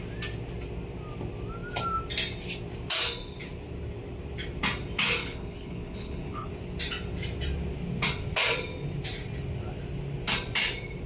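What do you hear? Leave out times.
A hammer knocking on a stainless steel window grill as it is tapped into place.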